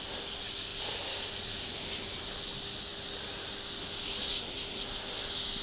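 Garden hose spray nozzle hissing steadily as water soaks the top blocks of a pile of sawdust-and-soybean-hull mushroom substrate to break them down.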